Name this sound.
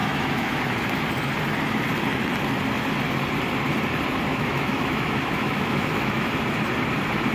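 machine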